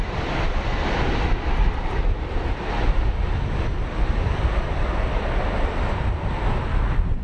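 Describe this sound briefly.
Twin-engine jet airliner passing close by: a loud engine rush with a fan whine that drifts slightly downward in pitch.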